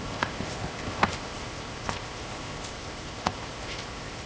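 A basketball bouncing on a concrete court: a handful of sharp, separate thuds at uneven spacing, roughly a second apart, over steady background noise.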